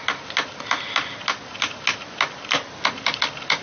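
Pages of a paper pad being flipped one after another: a quick, fairly even run of light clicks, about four a second.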